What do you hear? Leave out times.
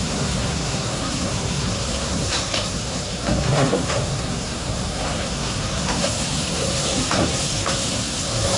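Restaurant kitchen background: a steady hiss and low hum of running equipment, broken by scattered clatters and knocks.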